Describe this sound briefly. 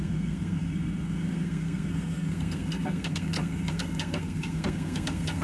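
Performance catamaran powerboat's engines idling with a steady low rumble.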